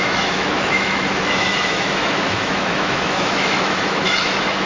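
Wheel rim roll forming machine running: a steady, dense mechanical noise with a low hum, and brief high squealing tones now and then.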